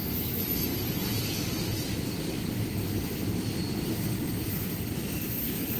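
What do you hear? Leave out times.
Freight train passing.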